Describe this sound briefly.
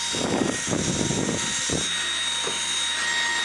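Shark IONFlex DuoClean cordless stick vacuum running steadily on a hard floor, a constant motor whine over airflow noise.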